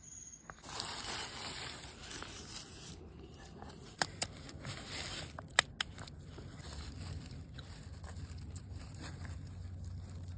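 Crumpled newspaper rustling and crinkling as it is unwrapped from a boiled egg, with a few sharp cracks in between, then quieter handling as the egg is peeled.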